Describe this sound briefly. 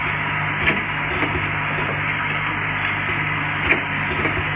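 YX-50G rotary essential-oil bottle filling, plugging and capping machine running: a steady mechanical hum and clatter.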